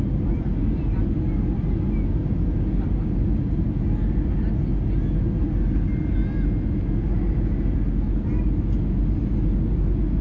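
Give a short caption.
Steady, loud cabin rumble of an Airbus A320-214 on final approach, heard from a forward window seat beside the CFM56-powered wing: engine and airflow noise holding an even level throughout.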